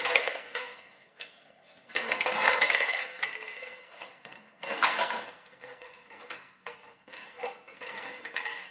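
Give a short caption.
Hollow plastic cups clattering and tumbling as a cockatoo knocks down a stacked cup pyramid.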